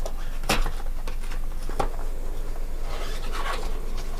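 Cardboard box being handled and opened by gloved hands: a sharp tap about two-thirds of a second in, a lighter one at two seconds, then cardboard flaps rustling and scraping around three seconds in.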